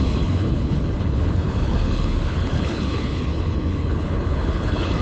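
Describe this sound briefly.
Freight train of autorack cars rolling past close by: a steady heavy rumble of steel wheels on rail.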